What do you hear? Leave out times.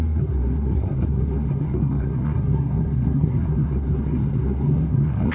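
Kawasaki W650's air-cooled parallel-twin engine running steadily while the motorcycle cruises along the road.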